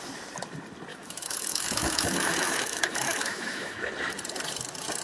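Fishing reel being wound in with a faint mechanical whirr and light clicking of its gears, retrieving a hooked fish on the first cast.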